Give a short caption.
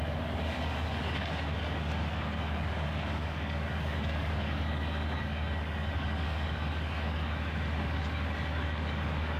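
Peppercorn A1 Pacific steam locomotive running light along the main line: a steady low rumble with scattered sharp rail clicks.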